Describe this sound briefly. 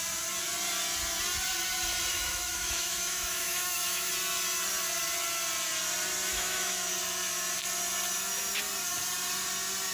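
Walkera T210 mini quadcopter hovering close by, its propellers giving a steady multi-pitched whirring hum.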